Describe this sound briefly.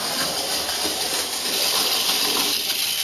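Mainline OO gauge LNER J72 model locomotive and its coaches running round the track: a steady hissing rattle of the small motor and wheels on the rails. It swells a little a few times as the train passes close by.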